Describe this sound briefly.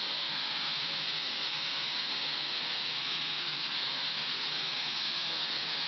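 Wall water fountain running.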